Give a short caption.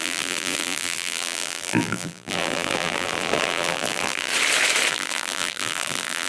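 Plastic packaging crinkling and rustling as a plastic mailer bag is handled and a water bottle and its lid are pulled out of plastic wrapping.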